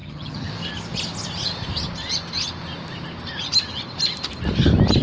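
A small bird chirping over and over in short, high peeps. A louder low rumble sets in near the end.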